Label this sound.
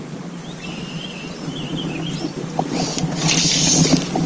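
fly line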